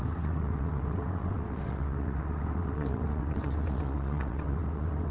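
Steady low background rumble with a faint steady hum, and a light click about three seconds in.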